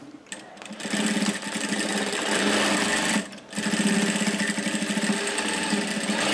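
Industrial straight-stitch sewing machine running, stitching through layered fabric. It starts about half a second in, stops briefly just after the halfway point, then runs again.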